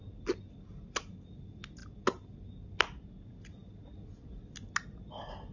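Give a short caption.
Hand noises close to the microphone: about a dozen sharp clicks at irregular intervals, with soft rubbing and scraping between them.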